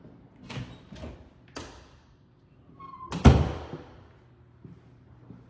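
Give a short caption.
Interior doors being opened and shut: a series of knocks and latch clicks.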